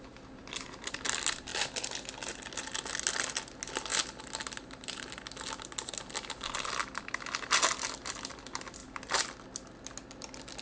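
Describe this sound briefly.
A bag of chocolate chips crinkling as it is handled and opened.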